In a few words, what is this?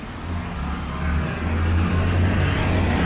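traffic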